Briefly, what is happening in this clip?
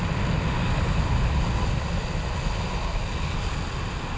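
Steady wind noise on the microphone of a camera carried on a paraglider in flight: a constant low rumble of rushing air.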